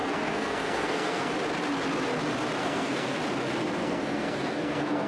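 A pack of racing pickup trucks' engines running together on a dirt oval, a loud, steady din of several overlapping engine notes.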